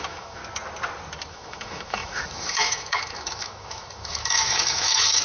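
Light clicks and ticks of wiring being pulled and snaked through the channel of a Minn Kota Raptor shallow-water anchor bracket: sparse at first, with two clicks about three seconds in and a quicker run of small taps near the end.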